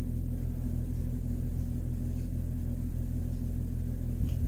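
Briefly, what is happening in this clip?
Steady low electrical hum made of several evenly spaced low tones, unchanging throughout, with a few faint ticks.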